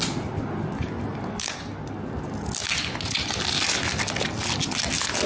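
Foil Pokémon booster pack wrapper being torn open by hand and crinkled as the cards are pulled out: one sharp snap about one and a half seconds in, then a run of crackles.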